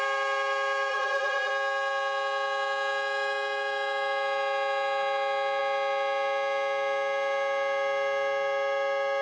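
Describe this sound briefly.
Air-powered train horn fitted to an Acura Integra, blowing one continuous, loud chord of several notes.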